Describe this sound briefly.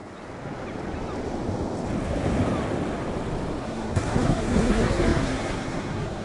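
Sea surf and wind noise fading in and building.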